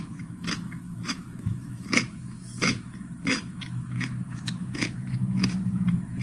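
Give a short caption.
Cucumber being bitten and chewed.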